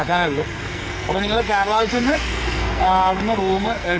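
A man talking, with the low rumble of road traffic behind him that swells briefly near the end, like a vehicle passing.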